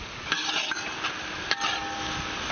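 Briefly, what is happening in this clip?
Vegetables sizzling in hot oil in a wok.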